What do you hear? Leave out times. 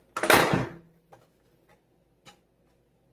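Hard plastic housing of a Roborock S6 MaxV robot vacuum being handled and lifted off its chassis. Scattered light clicks and taps.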